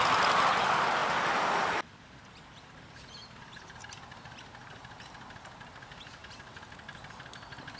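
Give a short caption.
Miniature live-steam locomotive running close by.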